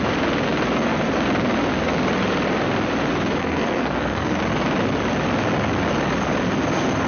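MV-22B Osprey tiltrotor's turboshaft engines and proprotors running steadily in helicopter mode as it touches down on a ship's flight deck, a constant whooshing rotor-and-engine noise.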